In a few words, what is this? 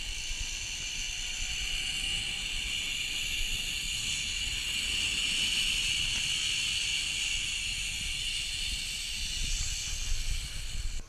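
zip line trolley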